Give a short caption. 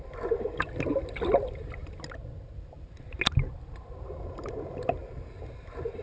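Muffled underwater sloshing and gurgling with scattered sharp clicks and knocks.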